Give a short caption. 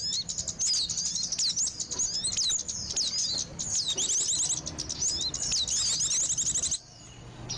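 Bird-lure recording of small songbirds calling: dense, rapid, high-pitched chirps and trills, several birds overlapping, thinning out briefly a few times.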